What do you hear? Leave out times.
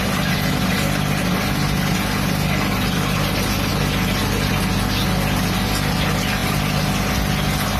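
Large home aquarium's filter and aeration running: a steady rush of bubbling water over a low, steady pump hum.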